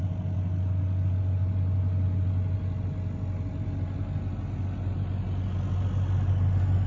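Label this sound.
excavator engine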